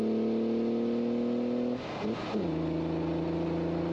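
1965 Chevrolet Corvair's air-cooled flat-six, now fuel-injected, pulling on the road with its revs slowly climbing. About two seconds in the revs fall, then the engine holds steady at a lower pitch.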